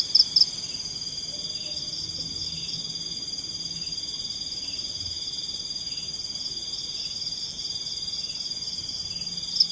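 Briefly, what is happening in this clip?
Forest insect chorus: a steady high-pitched drone of crickets.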